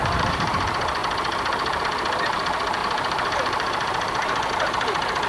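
Massey Ferguson tractor's diesel engine running steadily, with a fast, even beat.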